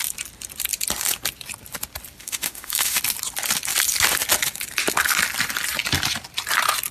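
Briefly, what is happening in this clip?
Plastic packaging of a blind toy pumpkin being torn open and handled: irregular crinkling and tearing with many sharp clicks.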